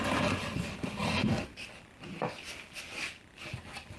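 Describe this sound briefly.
Pine door rails and a plywood panel being glued and fitted together on a workbench.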